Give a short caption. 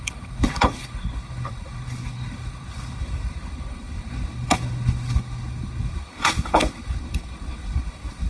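Hatchet chopping a birch branch.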